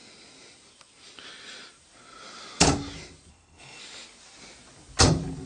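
Built-in wardrobe doors knocking shut twice, about two and a half seconds apart, with faint rustling in between.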